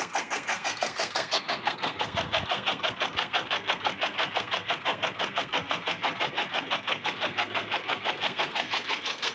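Motor-driven chaff cutter chopping green jowar (sorghum) stalks: the flywheel blades make a fast, even chopping rhythm as the toothed feed rollers draw the stalks in.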